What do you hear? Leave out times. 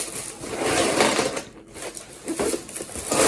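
Cardboard toy packaging being handled: a cardboard insert scraping and sliding as it is worked out of its box, with paper rustling in irregular bursts.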